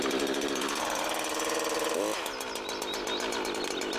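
Husqvarna two-stroke chainsaw running fast with the throttle set halfway after starting. A little past two seconds in, the throttle is hit once: the revs rise briefly, then drop to a lower, steady idle.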